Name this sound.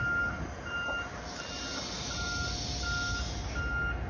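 reversing alarm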